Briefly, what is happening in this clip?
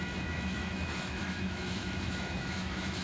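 Freight cars of a long manifest train rolling past close by: a steady rumble and clatter of steel wheels on the rails, with a few thin, steady high tones above it.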